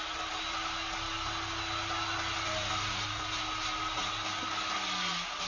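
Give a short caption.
Angle grinder with a sanding disc running steadily while it sands carved kemuning wood.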